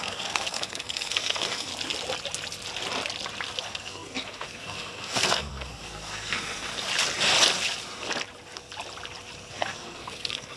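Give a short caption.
African bush elephants drinking at a waterhole: water splashing and dribbling from their trunks in short, irregular splashes.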